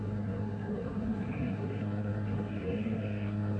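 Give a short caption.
A bunker tanker's diesel engine running steadily under way, a deep even drone heard on board.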